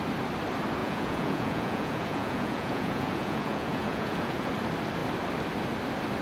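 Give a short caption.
Steady rain falling, a dense, even hiss with no single drops, thunder or other events standing out.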